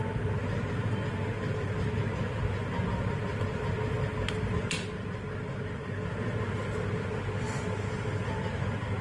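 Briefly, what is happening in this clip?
Steady low background rumble, broken by sharp clicks from handling an open OnePlus Nord Buds charging case.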